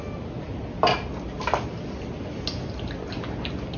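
Small plastic tasting cups being sipped from and handled on a wooden table, with two short sounds about a second in and just under two seconds in, then a few faint ticks.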